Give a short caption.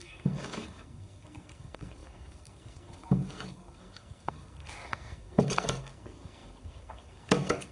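Eating sounds: wet squishing and chewing as rice and curry are mixed by hand and eaten.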